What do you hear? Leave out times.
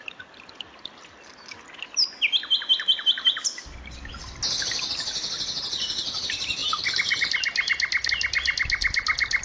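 Common nightingale singing.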